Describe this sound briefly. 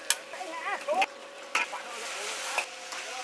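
Metal ladle scraping and clacking against a large iron wok as diced chicken and peppers are stir-fried over an open fire, with repeated sharp knocks.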